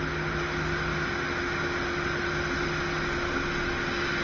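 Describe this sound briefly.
Laser cutting machine running as it trims a stamped sheet-metal trunk pan: a steady hum and hiss with one constant mid-pitched tone.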